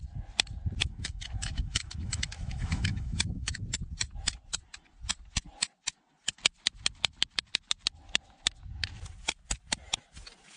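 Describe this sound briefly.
Steel tip of a Cold Steel SR1 tanto folding knife (CPM S35VN) striking a stone block over and over in a tip test.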